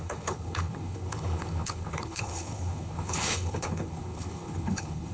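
Hands handling a variable valve timing solenoid and its plastic wiring connector on top of the engine: scattered small clicks and taps, with a brief rustle about three and a half seconds in, over a steady low hum.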